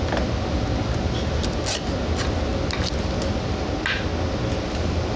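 A baby's short mouth noises, her version of blowing raspberries: four brief sharp smacks spaced about a second apart, over steady room noise.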